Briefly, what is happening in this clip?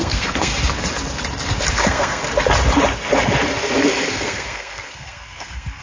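Water splashing and trickling, irregular, with small sharp splashes, as a dog swims.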